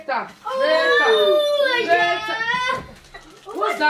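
A child's long, high-pitched excited squeal lasting about two seconds, after a short shout.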